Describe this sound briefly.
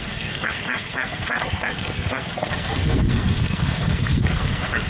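Domestic ducks quacking in several runs of short calls, over a steady low rumble.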